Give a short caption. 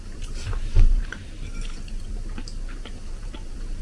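People chewing mouthfuls of soft microwaved ready meal, with light clicks of forks against ceramic bowls.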